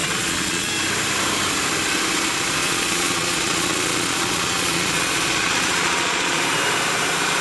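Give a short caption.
Cordless drill spinning a hole saw through a ceiling tile, under a clear plastic dust-catching dome.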